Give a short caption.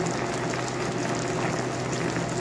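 Chicken adobo's soy-vinegar marinade sauce simmering in a frying pan: a faint, steady bubbling hiss with a low steady hum underneath.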